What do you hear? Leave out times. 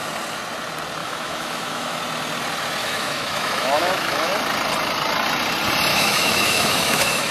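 A pickup truck driving slowly past.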